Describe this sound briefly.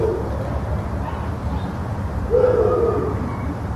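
A dove cooing in the background.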